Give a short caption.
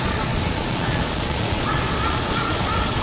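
A bird calling faintly: one short call.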